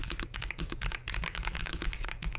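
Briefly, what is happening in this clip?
Fast continuous typing on an FL.eSports MK870 mechanical keyboard with lubed, filmed Gateron G Pro 2.0 Brown tactile switches on a polycarbonate plate. The keystrokes come as a dense stream of clicks, with a few brief pauses.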